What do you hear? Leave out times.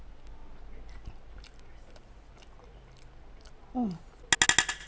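Instant noodles (Indomie Mi Goreng) being eaten: soft chewing clicks.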